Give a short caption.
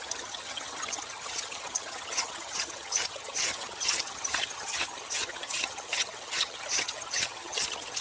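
Small stream of water trickling and flowing steadily.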